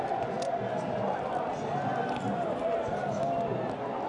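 Several indistinct voices talking and calling out at once over a steady crowd background, with no single clear speaker.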